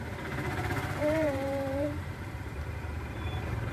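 Steady low rumble of a car running, heard inside the cabin. About a second in, a child's voice hums one short note for under a second.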